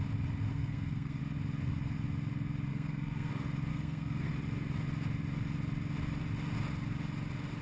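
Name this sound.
motorcycle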